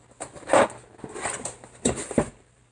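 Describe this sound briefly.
Cardboard mirror box being opened and handled: scattered taps, scrapes and rustles.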